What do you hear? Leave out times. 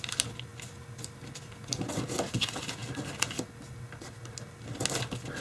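A sheet of tissue foil (tissue paper backed with kitchen foil) being folded and creased by hand: faint, irregular crinkles and light ticks as the fingers press the creases in.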